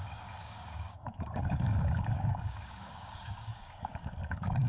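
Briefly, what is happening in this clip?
Scuba diver breathing through a regulator underwater.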